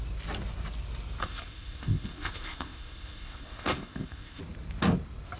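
Wooden beehive boxes and cover being handled and shifted: scattered light clicks, then two sharp knocks about a second apart near the end.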